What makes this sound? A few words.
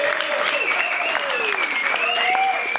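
audience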